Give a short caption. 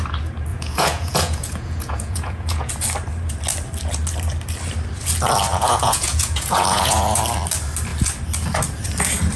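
Small long-haired dog gagging and spitting up foam.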